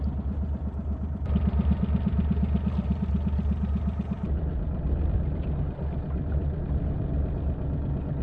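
Yamaha 40 hp four-stroke outboard motor running steadily at low trolling speed, an even low hum with a fast regular pulse.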